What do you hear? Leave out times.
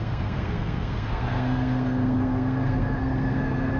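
Small fishing tender's motor running steadily, with wind and water noise over the microphone as the boat moves.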